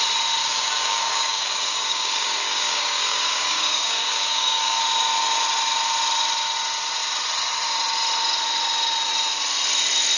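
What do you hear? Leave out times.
Electric Align RC helicopter, a 550 converted to 600 size, in flight: a steady high whine from its motor, gears and rotor, wavering slightly in pitch as it manoeuvres.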